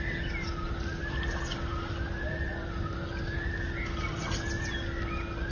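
A siren wailing, its pitch sweeping smoothly up and down about once a second, over a steady low hum and rumble.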